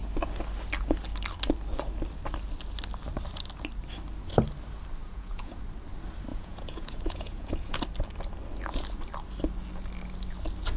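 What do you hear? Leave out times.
Close-miked eating of a soft sakura chiffon cake with whipped cream: chewing with many small wet mouth clicks and smacks, and a fork working through the cake.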